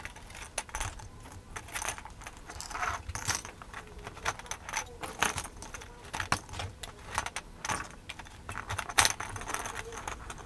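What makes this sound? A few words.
ornaments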